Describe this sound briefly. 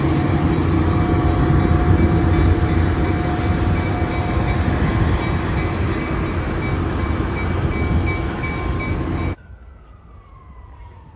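Diesel locomotive of a Tri-Rail commuter train running as the train pulls out, a heavy engine rumble with a steady whine, growing slowly quieter.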